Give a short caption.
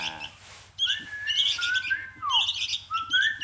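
Several caged sooty-headed bulbuls (kutilang) chirping busily, with short whistled notes that slide upward and two quick downward swoops.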